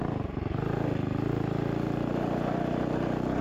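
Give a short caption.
Predator 212-based 223cc stroker single-cylinder engine on a minibike under throttle.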